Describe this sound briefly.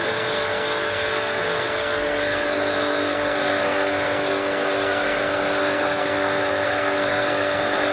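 Electric pressure washer running steadily, its motor humming under the hiss of the water jet spraying into an air-conditioner's blower and coil.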